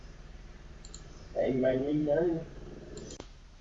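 Computer mouse clicks, one about a second in and a couple close together near three seconds, with a short spoken phrase between them.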